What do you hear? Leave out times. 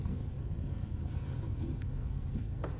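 Sailboat's engine running steadily in reverse gear, a low rumble, with wind on the microphone and a few light clicks.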